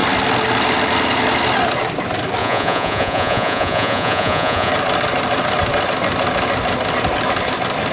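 Electric domestic sewing machine running steadily as it sews a zigzag stitch, the needle going up and down rapidly. It turns a little quieter about two seconds in.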